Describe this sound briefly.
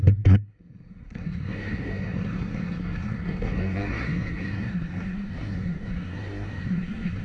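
Motocross bike engine being ridden hard, its pitch repeatedly climbing and dropping with throttle and gear changes, heard from a camera mounted on the bike.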